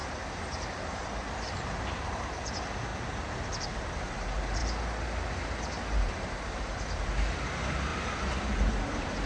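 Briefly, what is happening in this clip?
Steady outdoor background noise.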